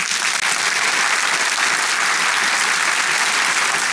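Audience applauding, a dense clapping that fades out near the end.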